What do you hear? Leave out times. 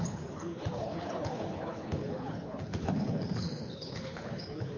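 Indoor basketball game sounds: a ball bouncing on a hardwood court amid the overlapping shouts and chatter of players and spectators, echoing in a large gym.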